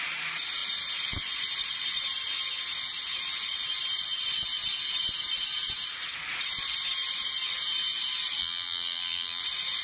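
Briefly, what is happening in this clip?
Flour mill machinery running with a steady, high-pitched mechanical whine.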